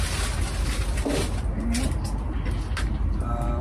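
Brief spoken words ("all right", "uh, what") over a steady low hum, with a single sharp knock about a second in.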